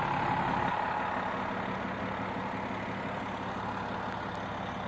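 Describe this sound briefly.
Transit bus engine running close by, a steady drone.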